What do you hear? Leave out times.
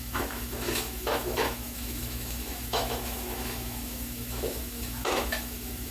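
Metal spoon stirring chopped onion frying in olive oil in a nonstick frying pan, with scattered clinks and scrapes of the spoon against the pan.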